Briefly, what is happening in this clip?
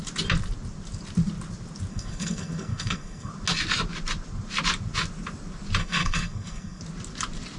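Metal fork scraping and tapping against a metal baking pan while cutting cooked salmon into portions: a scatter of short scrapes and clicks.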